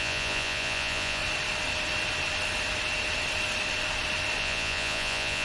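Steady background hum and hiss with a faint, steady high-pitched whine running under it, unchanging throughout.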